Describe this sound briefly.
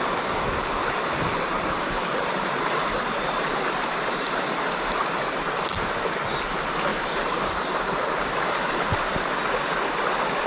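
Small rocky stream running steadily over stones, an even water rush throughout.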